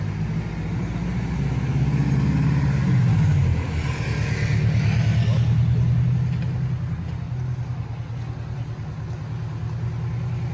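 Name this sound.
car engine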